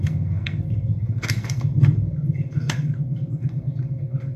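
Irregular sharp plastic clicks and scrapes of a spring airsoft SIG P226 pistol's slide being worked onto its frame by hand, over a steady low hum.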